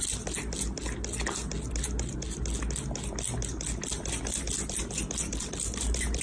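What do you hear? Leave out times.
A handheld pet brush brushing a cat's cheek and fur.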